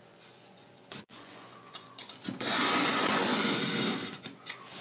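Utility knife blade drawn along a steel ruler, slicing all the way through a sheet of foam board in one long cut lasting about a second and a half, starting about halfway through. A short sharp click comes a second or so before it.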